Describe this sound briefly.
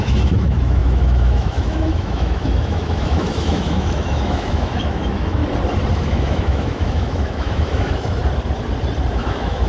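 Freight train cars rolling past at steady speed, a continuous low rumble of steel wheels on rail.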